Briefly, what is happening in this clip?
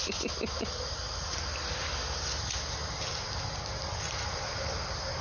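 Insects buzzing steadily as a thin high drone. About eight short, quick pulses.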